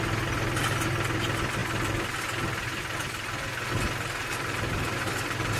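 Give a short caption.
Tractor's diesel engine running steadily as the tractor drives along, heard from on board close to the engine.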